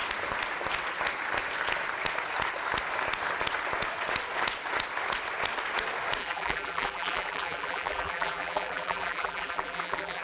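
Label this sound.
applause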